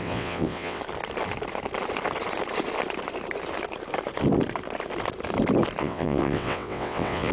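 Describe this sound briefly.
Ice skate blades scraping and clattering over rough natural lake ice in an uneven stroke-by-stroke rhythm, full of sharp scratches and clicks.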